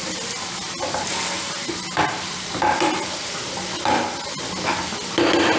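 Metal potato masher mashing a potato and grated paneer stuffing in a frying pan, over a steady soft sizzle of oil. From about one and a half seconds in it knocks sharply on the pan bottom at irregular intervals, several times.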